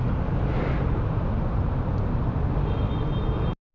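Steady low rumble of a stock Honda XRM 125 motorcycle's single-cylinder engine and wind on a helmet-mounted mic. The sound cuts out completely for a moment near the end.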